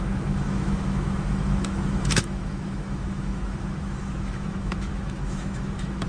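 Steady airliner cabin hum, with a sharp plastic-and-metal click about two and a half seconds in and a few lighter clicks as a seat's fold-out tray table is handled in its armrest compartment.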